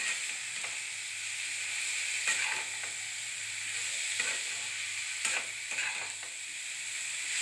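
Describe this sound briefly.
Shredded cabbage and potatoes sizzling in a kadai while a spatula stirs them, with scattered knocks and scrapes of the spatula against the pan.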